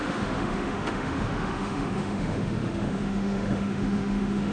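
Vehicle engine idling close by: a steady low hum that grows stronger about one and a half seconds in, over a rough rumbling background.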